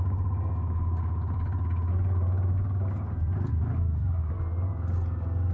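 Motorcycle engine running steadily while being ridden, a continuous low throb.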